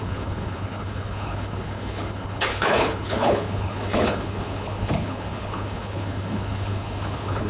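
Kebab-shop kitchen work: a steady low hum of equipment, with a few short scraping and clattering sounds between about three and five seconds in, as chicken doner meat is cut from the spit.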